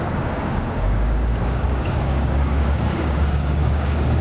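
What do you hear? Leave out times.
Steady road traffic noise.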